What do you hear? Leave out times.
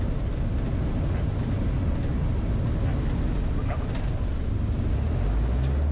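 Cockpit noise of a high-wing light aircraft in a spin: steady rushing wind over a low engine rumble.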